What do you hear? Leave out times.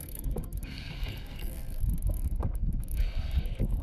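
Spinning reel being cranked while reeling in a hooked fish on a bent rod, its gears turning in uneven spells. Wind rumbles on the microphone and water laps at the boat's hull.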